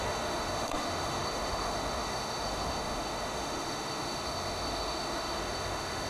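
Diesel railcars running at a distance: a steady low noise with a faint, steady high whine, broken by one sharp click about half a second in.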